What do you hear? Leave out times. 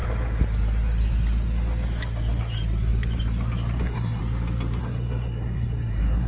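Heavy diesel earth-moving machinery running steadily, its engine rising and falling a little under load, with occasional short squeaks and clanks.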